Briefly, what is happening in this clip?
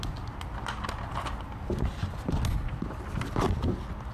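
Handling noise from a hand-held recording device being moved about.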